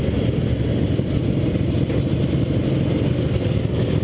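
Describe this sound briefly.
Racing lawn tractor engine running steadily at a constant speed, heard up close from the rider's seat.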